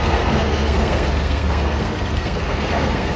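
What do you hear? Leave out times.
Wind buffeting the microphone over gently lapping water; no engine note stands out from the steady rumble.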